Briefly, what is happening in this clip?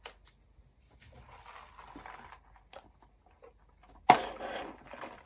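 Rustling and tearing of a straw wrapper with small clicks.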